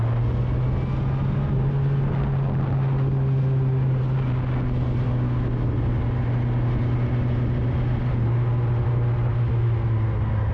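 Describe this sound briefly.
Open-wheel single-seater race car's engine heard onboard at speed, its pitch climbing as it accelerates and dropping back again and again, as at gear changes and braking for corners.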